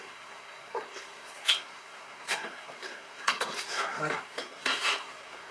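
Irregular soft clicks, taps and brief rustles from a signer's hands striking and brushing together as he signs, several a second at uneven spacing.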